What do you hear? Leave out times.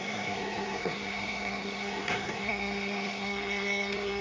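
Electric stand mixer running steadily with its whisk beating a buttermilk batter as eggs are added one at a time.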